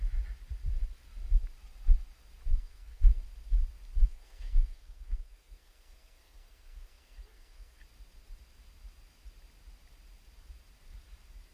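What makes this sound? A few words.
footsteps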